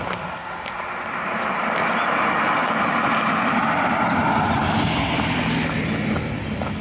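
A minivan passing on the road: its tyre and engine noise swells to a peak about three to five seconds in, then fades away. Faint footsteps on pavement tick underneath.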